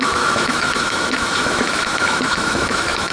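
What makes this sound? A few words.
camera mount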